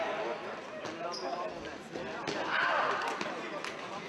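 Futsal ball being kicked and bouncing on a sports-hall floor, a few sharp thuds that ring in the hall, over spectators' voices. A loud shout rises above the crowd about three seconds in.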